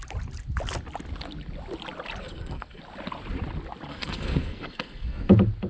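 Kayak paddle strokes: water splashing and dripping off the paddle blades, with small knocks of the paddle against the kayak. About five seconds in comes a loud single thump as the paddle is set down on the kayak's hull.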